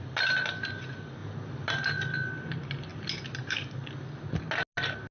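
Ice cubes dropped into stemmed glass goblets, a run of sharp clinks. The two loudest, about half a second and two seconds in, ring on briefly like struck glass.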